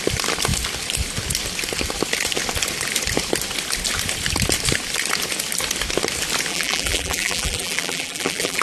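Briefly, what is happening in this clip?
Rain falling, with many sharp, irregular drop impacts over a steady hiss.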